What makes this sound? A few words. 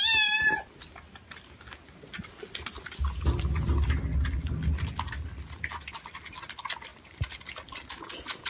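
kitten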